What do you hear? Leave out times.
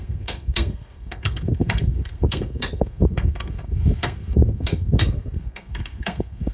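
A socket ratchet clicking in irregular runs as the wheel bolts are wound in and tightened on a refitted front wheel, over a low rumble.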